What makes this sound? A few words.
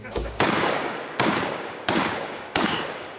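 rifle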